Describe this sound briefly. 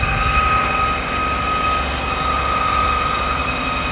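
A machine running steadily with a high whine over a low rumble, fading slowly.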